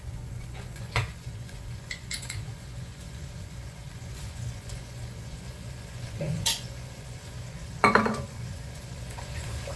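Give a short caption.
Metal ladle stirring, scraping and knocking against a metal wok of simmering broth with bean curd sticks and mushrooms: a steady low bubbling under a handful of sharp clinks.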